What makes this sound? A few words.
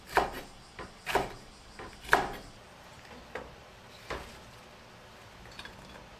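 knife chopping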